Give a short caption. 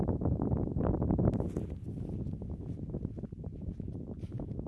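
Wind buffeting the camera microphone.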